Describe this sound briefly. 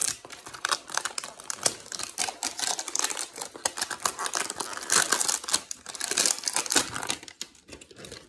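Cardboard trading-card hanger box being torn open by hand and its wrapped contents pulled out.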